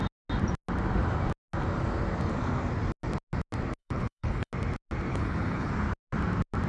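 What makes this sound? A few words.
traffic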